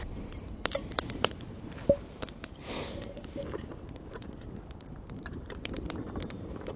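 Wood campfire crackling, with sharp irregular pops throughout and a short rush of noise about three seconds in.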